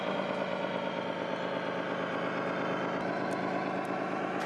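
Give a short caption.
Engine sound from a scale RC Scania truck, a steady diesel running note played through its sound module's speaker, getting gradually louder as the truck drives closer.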